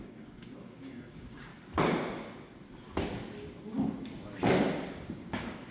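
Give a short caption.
Padded arnis sparring sticks striking during double-stick sparring.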